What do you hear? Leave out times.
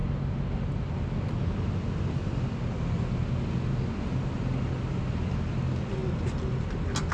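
FPV quadcopter's brushless motors and propellers whining, the pitch wavering with the throttle.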